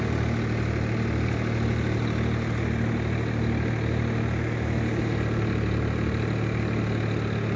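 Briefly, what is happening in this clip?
Swaraj 744 tractor's three-cylinder diesel engine running steadily under load, driving a threshing machine whose drum adds to the noise.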